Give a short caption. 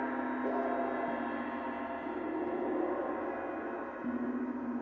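Paiste 28-inch Symphonic gong and two vintage Sonor cymbals (18- and 22-inch) played together with felt mallets, making a continuous dense wash of overlapping ringing tones.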